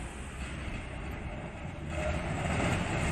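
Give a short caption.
Vintage Milan Class 1500 "Ventotto" tram rolling over the junction's rails and passing close by.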